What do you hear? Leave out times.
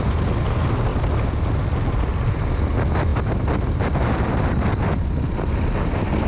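Sodi RT8 kart's single-cylinder four-stroke engine at racing speed, heard onboard.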